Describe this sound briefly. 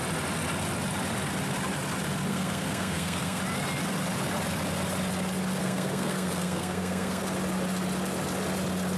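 Diesel engine of a Kubota DC-70 rice combine harvester, with a small grain cart's engine, running loudly in a rice paddy.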